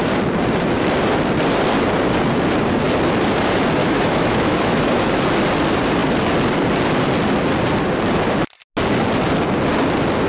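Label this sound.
wind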